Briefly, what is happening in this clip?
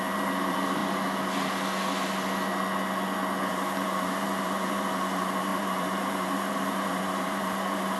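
3D printer's geared extruder stepper motor running at a constant speed while the hotend is tested: a steady hum made of several steady tones, with a couple of faint ticks.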